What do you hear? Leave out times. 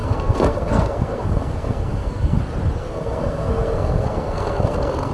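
Vehicle driving slowly, with steady low road and engine rumble.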